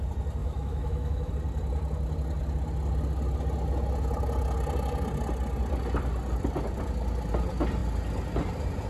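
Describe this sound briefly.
Train ride heard from a carriage behind a Class 31 diesel locomotive.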